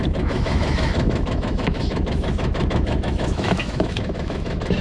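Boat engine running steadily at idle, with a few sharp clinks and knocks as the anchor rope and chain are hauled in by hand over the bow.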